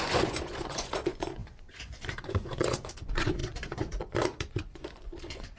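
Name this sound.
handling noise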